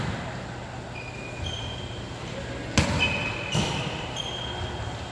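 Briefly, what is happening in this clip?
Volleyball rally: five sharp slaps of hands and forearms striking the ball at irregular intervals, with short high sneaker squeaks on the court floor, over a steady low hum.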